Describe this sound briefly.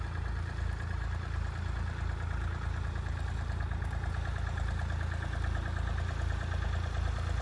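David Brown 885 tractor's three-cylinder engine running steadily under load as it pulls a plough, getting steadily louder as it approaches.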